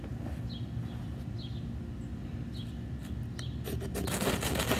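A knife spine is scraped hard down a ferrocerium rod in one rasping stroke lasting about a second, near the end, throwing sparks to light fatwood shavings. A bird chirps briefly about once a second throughout.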